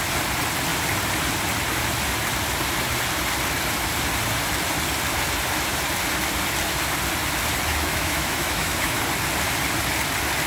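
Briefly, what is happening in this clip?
Fountain water splashing steadily: jets falling back into the basin and water running down a tiered stone fountain, with a low rumble underneath.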